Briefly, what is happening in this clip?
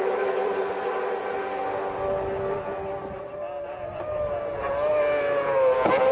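Racing sidecar outfit engine running at very high revs as it passes at speed.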